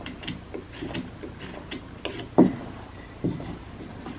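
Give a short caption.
A small carving knife whittling a basswood blank by hand: a run of short, uneven slicing cuts and little clicks as chips come off.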